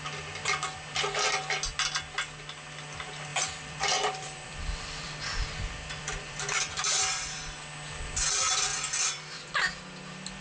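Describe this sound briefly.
A cheap kettle barbecue's metal bowl, parts and wire cooking grate clanking and rattling irregularly as it is assembled by hand.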